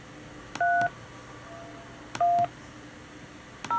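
Three DTMF touch-tones from a Skype dial pad keying the digits 3, 1, 0, each a short two-note beep about a second and a half apart. A click comes just before each tone.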